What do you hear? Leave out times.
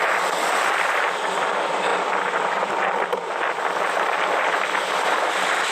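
Wind rushing over a bicycle-mounted camera's microphone, with tyre noise from the road, while riding.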